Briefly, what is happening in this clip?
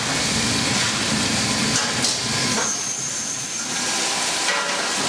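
Crab processing plant noise: a loud, steady hiss with clattering knocks scattered through it, and a high thin whine that comes and goes several times.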